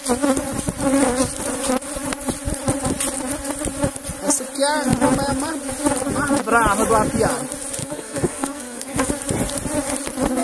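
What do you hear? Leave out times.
Honey bees buzzing in a dense, steady drone around an opened hive, with single bees' pitch rising and falling as they fly close past.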